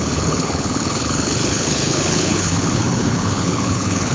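Motorcycle engine running steadily, the rider's Kawasaki KLX300SM single-cylinder dual-sport.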